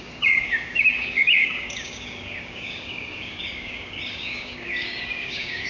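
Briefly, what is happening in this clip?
A bird singing.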